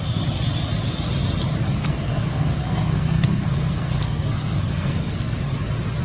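Steady low background rumble with a few faint scattered clicks.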